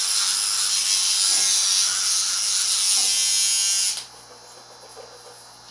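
Electric toothbrush buzzing steadily while brushing teeth, switched off suddenly about three and a half seconds in.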